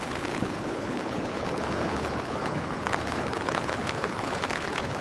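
Steady rain falling, with scattered drops ticking sharply here and there.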